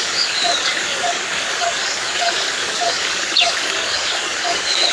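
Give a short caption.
Coppersmith barbet giving its metronomic call.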